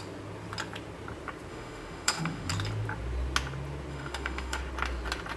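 Metal spoon stirring and scraping in a small glass bowl, mixing cornflour into ghee to make a paste, with light irregular clicks of the spoon against the glass. A low steady hum runs underneath.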